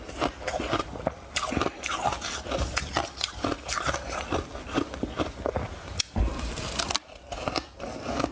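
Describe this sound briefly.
Close-up crunching of soft, powdery ice being bitten and chewed: a dense run of rapid, crisp crunches with a few short pauses between mouthfuls.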